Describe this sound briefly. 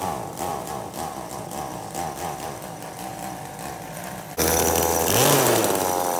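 Homelite 42cc two-stroke chainsaw engine driving a homemade scooter, running hard under load with a buzzing, steady note.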